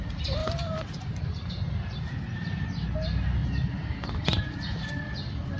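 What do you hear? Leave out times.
Outdoor garden ambience: a steady low rumble with scattered short chirping bird calls and light scattered ticks.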